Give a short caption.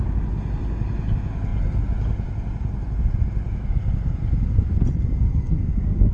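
Wind rumbling over the microphone of a bicycle-mounted camera while riding along a road.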